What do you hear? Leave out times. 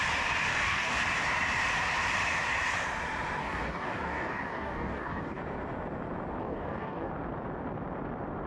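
InterCity passenger train hauled by a Siemens ES 64 P HellasSprinter electric locomotive passing at speed.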